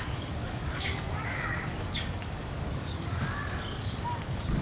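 Short animal chirps, a few quick rising-and-falling calls with sharp high clicks between them, over a steady low background rumble. A dull thump comes just before the end.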